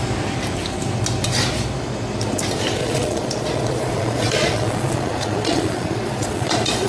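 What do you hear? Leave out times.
Hand mixing small fish pieces with masala paste in an aluminium bowl: a few light clinks and taps against the bowl, over a steady low hum.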